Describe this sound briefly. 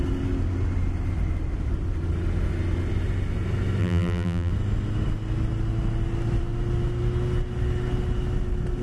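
Motorcycle engine running under way, its pitch drifting gently up and down with the throttle over a heavy low rumble of wind and road noise.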